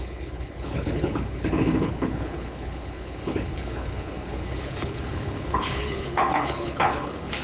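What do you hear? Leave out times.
Heavy-haul tractor-trailer carrying a large excavator rolling slowly over a steel bridge: a steady low rumble with irregular metallic clanks and rattles.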